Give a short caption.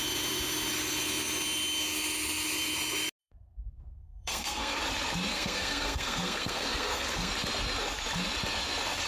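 Electric drill running steadily at speed, driving an oil-priming pump to push oil through a rebuilt 5.3 Gen 3 V8 long block, with a constant whine over the motor noise.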